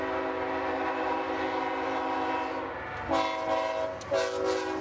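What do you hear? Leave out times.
BNSF diesel locomotive's multi-chime air horn sounding a series of long and short blasts for a grade crossing as a tank-car train approaches at speed.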